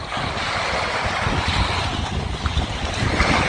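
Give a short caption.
Small waves washing in over a sandy shore, swelling and easing several times, with wind buffeting the microphone as a low rumble.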